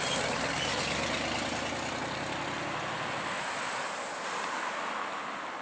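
A motor vehicle driving past close by, its engine and tyre noise fading steadily as it moves away.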